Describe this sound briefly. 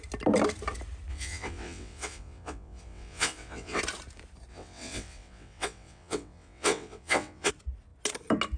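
Hatchet splitting kindling on a wooden chopping block: sharp, irregular knocks as the blade strikes and drives into the sticks, with cracks of wood splitting and small split pieces clattering.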